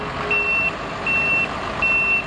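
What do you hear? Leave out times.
Cummins 8.3-litre diesel engine of a 1994 Ford CF7000 truck running.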